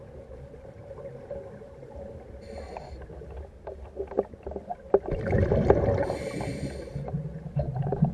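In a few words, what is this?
water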